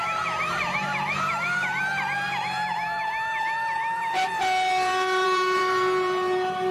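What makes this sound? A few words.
fire truck siren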